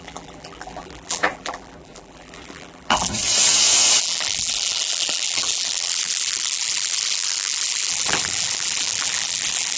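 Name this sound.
frying pan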